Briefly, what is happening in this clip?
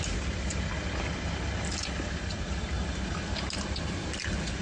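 Popcorn chicken being chewed and bitten, with scattered short crunches and clicks, over a steady low hum inside the car.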